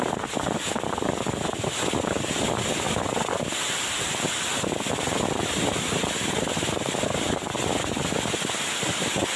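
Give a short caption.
Tiu Kelep waterfall pouring into its pool close by, a loud steady rush of falling water, with wind buffeting the microphone in uneven gusts.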